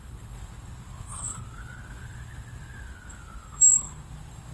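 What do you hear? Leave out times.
A faint siren wailing.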